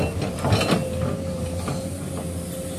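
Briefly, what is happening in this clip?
Crawler excavator's diesel engine running steadily under load with a constant whine, as its bucket digs into and scoops up earth.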